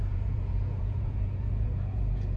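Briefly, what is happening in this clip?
A steady low engine drone throughout, with people's voices chattering in the background.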